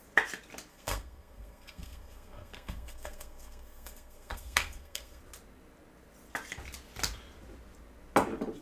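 Hands sorting trading cards on a tabletop: scattered sharp clacks and taps, the loudest about half a second in, near the middle and near the end.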